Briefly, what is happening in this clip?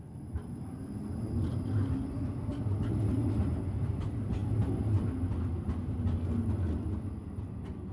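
Škoda 15T tram pulling away from a stop and passing by: its traction motors whine and its wheels rumble and click over the street track.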